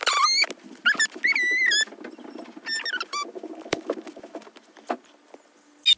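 A squeaky, high-pitched gibberish voice chattering in quick chirpy syllables, like Animal Crossing character voices, then a thin, very high squeal, a 'sad scream', near the end that cuts off suddenly.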